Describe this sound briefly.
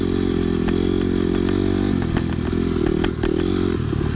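Dirt bike engine heard from on the bike during a trail ride, revving up and down with the throttle and over frequent small knocks.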